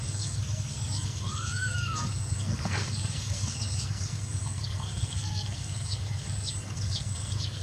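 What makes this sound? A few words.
animal call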